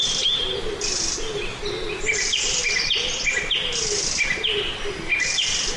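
Birdsong in a forest ambience: one bird repeats short, quick chirps over and over, mixed with higher, hissing trill-like calls about once a second.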